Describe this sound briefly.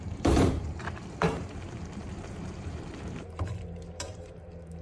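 Spaghetti and lobster in sauce being stirred and tossed in an aluminium pan with a wooden spoon: wet clicks and scrapes over a steady sizzle, with a few louder knocks of the spoon against the pan.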